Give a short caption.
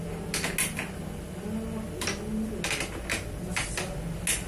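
Office chair parts being handled and fitted under the seat.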